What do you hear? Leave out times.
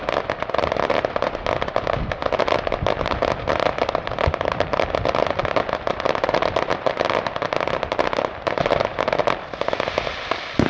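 Aerial fireworks display.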